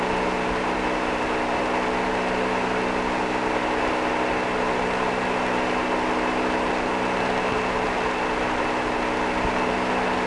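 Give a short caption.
Steady hiss with a constant low, multi-toned hum from the Apollo 12 air-to-ground radio link, an open channel between transmissions with no voice on it.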